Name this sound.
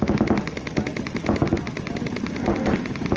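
paintball gun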